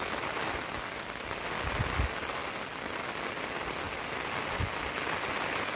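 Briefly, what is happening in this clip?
Steady rain falling, a dense even hiss, with a few short low thumps.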